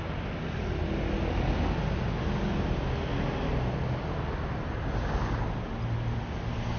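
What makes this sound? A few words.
traffic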